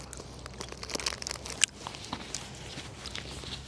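Wrapper crinkling with small scattered crackles as a wrapped chocolate bar is handled and eaten.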